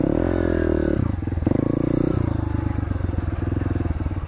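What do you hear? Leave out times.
Dirt bike engine running while being ridden.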